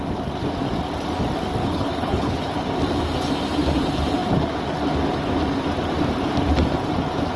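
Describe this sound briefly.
Steady wind rush buffeting an action camera's microphone on a road bike moving at about 40 km/h, mixed with tyre noise on the road. A few sharp clicks stand out over it.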